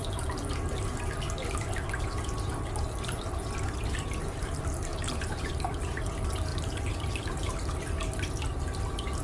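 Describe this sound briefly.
Steady running water with many small drip-like clicks, over a bed of held drone tones that never change.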